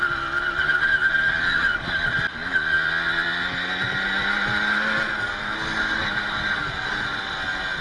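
Balkan 50's 50 cc two-stroke engine running while the bike is ridden, its pitch rising and falling with the throttle.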